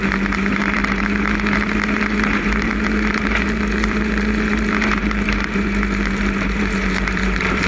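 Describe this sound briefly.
Snowmobile engine running at speed, heard from the sled itself with a heavy wind rumble on the microphone.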